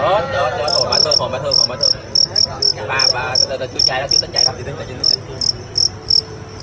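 Male fighting cricket chirping during a bout: a string of short, high chirps, about three a second and unevenly spaced, starting about half a second in.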